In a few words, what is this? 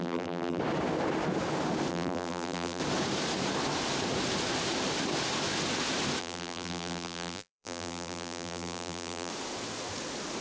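thunderstorm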